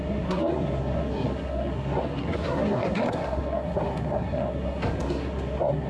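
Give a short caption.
Excavator's diesel engine running steadily, with a whine that comes and goes as the boom and arm move.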